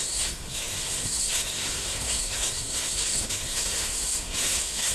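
Steady high-pitched insect drone in forest, with a few brief rustles and snaps of leaves and brush as someone moves through the vegetation, about one and a half, two and a half and five seconds in.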